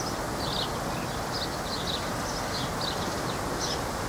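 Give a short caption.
Cicadas calling in the background: a faint, dense run of short high chirps, with a few brief higher-pitched buzzes now and then.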